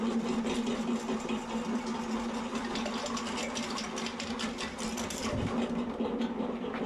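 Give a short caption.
Electric drain-cleaning machine running, its spinning steel snake cable rattling and clicking as it works through a clogged sewer line.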